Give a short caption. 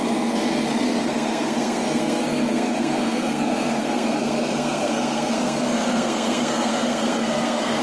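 Passenger train running, heard from inside a moving coach: a steady drone with an even low throb and a noisy rush above it.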